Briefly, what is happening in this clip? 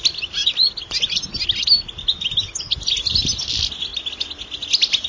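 A group of European goldfinches twittering and chattering together, with many overlapping quick chirps and trills running on without a break.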